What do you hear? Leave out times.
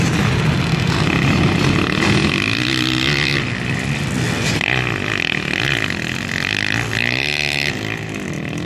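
Several small two-stroke dirt bike engines idling and revving, their pitch rising and falling over and over, with louder high revs a few times.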